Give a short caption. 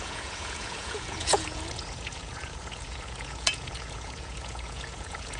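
Cooking at a pot over a mud stove.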